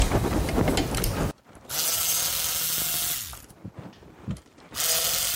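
Milwaukee M12 cordless 3/8-inch electric ratchet running faintly in two bursts of about a second and a half each, spinning out the rear brake caliper bolts. There is light tool clatter before the first run.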